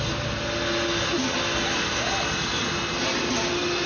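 Narrow-gauge steam locomotive No. 12 standing with steam hissing off it, over a steady hum, with two brief louder bursts of steam.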